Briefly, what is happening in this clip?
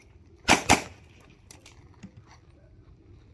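Semi-automatic pistol shots from a practical-shooting stage: about fourteen sharp reports, mostly fired in quick pairs (double taps).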